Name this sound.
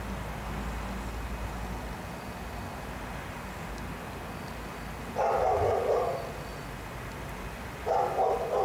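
dog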